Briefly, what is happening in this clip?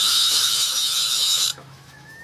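A fishing reel's ratchet buzzing as a hooked fish pulls line off it, in two runs.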